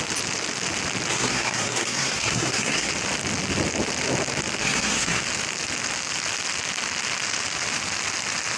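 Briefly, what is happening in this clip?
Heavy rain falling steadily, a dense even hiss of drops.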